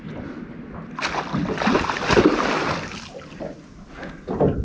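Hooked giant trevally splashing and thrashing at the water's surface beside a small boat, a rushing splash that builds about a second in and peaks near the middle.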